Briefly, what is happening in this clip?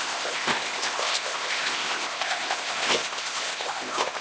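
Gentle lake water lapping and trickling.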